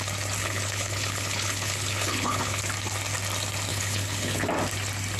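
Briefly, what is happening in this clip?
Onion-and-tomato masala with spices sizzling in hot oil in a stainless steel pot while it is stirred with a wooden spatula, over a steady low hum.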